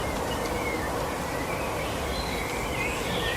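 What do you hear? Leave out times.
European goldfinches twittering.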